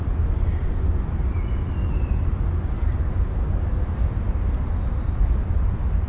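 House sparrows giving a few faint, short chirps over a steady low rumble.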